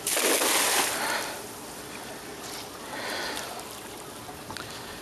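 A weighted cast net splashing down on the lake surface about half a second in, the splash fading over about a second, followed by fainter water noise and a single sharp click near the end.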